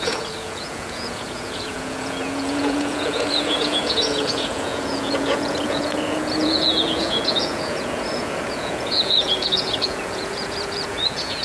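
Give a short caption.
Small birds chirping in short bursts, over the drone of a motorcycle engine that rises slowly in pitch as it pulls away.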